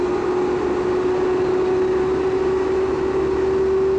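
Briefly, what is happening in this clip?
Mack MR front-loader garbage truck with a McNeilus Atlantic body, its engine held at raised revs to drive the hydraulics, with a steady whine while the forks hold a dumpster tipped over the cab.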